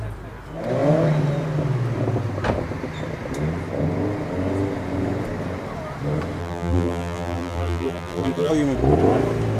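BMW M4's twin-turbo straight-six idling, with people talking close by and a short rise in engine pitch about eight and a half seconds in.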